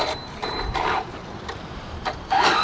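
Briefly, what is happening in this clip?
Low, steady rumble of road traffic.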